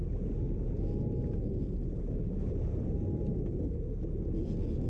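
Steady low rumble of a boat underway at trolling speed, with a faint wavering whine that comes and goes every second or two.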